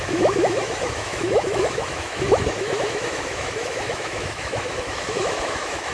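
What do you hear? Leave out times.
Small sea waves lapping and sloshing in shallow water at the shoreline.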